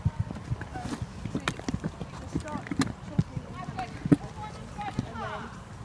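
Hoofbeats of a New Forest pony on a sand arena: an irregular run of knocks and thuds, with faint voices behind.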